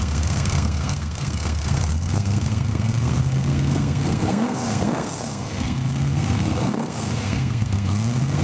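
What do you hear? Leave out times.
Chevrolet Malibu G-body's carbureted engine running on a freshly fitted carburetor.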